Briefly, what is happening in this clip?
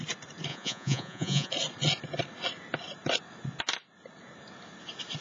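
Soft pastel stick rubbed hard in quick repeated strokes over a plastic stencil onto a rough canvas: a dry, scratchy rasping.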